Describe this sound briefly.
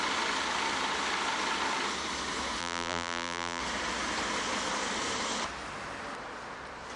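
Steady road-traffic rumble and hiss.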